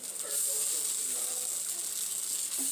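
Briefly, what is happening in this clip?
Dosa batter sizzling in a hot pan as a ladle spreads it in circles.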